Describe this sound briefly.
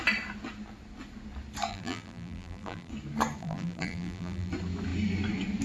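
Spoon clicking and tapping against a glass bowl as soggy cereal and milk are stirred and scooped.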